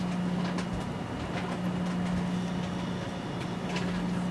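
A few faint light clicks of a small hand tool against a Seiko 6138 chronograph movement's date ring parts, over a steady low hum.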